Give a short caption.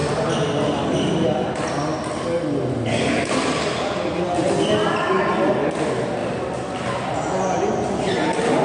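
Badminton rackets striking a shuttlecock during rallies, sharp hits at irregular intervals that ring in a large echoing hall, over steady background voices.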